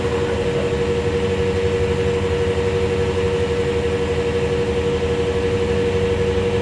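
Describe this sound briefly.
Fuel dispenser pump humming steadily during refuelling, a constant pitched drone over a low rumble and a faint hiss.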